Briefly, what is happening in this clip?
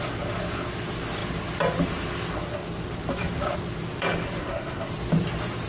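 Shredded cabbage and sausage sizzling in a stainless steel skillet while being stirred with a spoon. The spoon scrapes and knocks against the pan several times.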